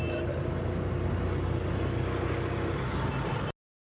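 Car on the move, heard from inside the cabin: steady engine and road rumble with a low drone. It cuts off abruptly just before the end.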